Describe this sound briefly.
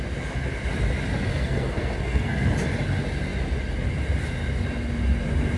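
Container freight train's wagons rolling past close by: a steady rumble of steel wheels on rail.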